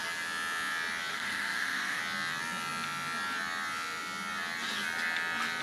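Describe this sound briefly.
Electric hair trimmer buzzing steadily as it trims very short hair around the ears and neckline, with a couple of light clicks along the way.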